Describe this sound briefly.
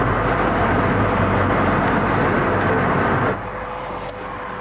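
Interior sound of a Rover 220 Coupe driving on a wet road: steady engine hum over tyre and road noise.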